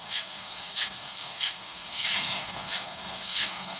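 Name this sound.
insect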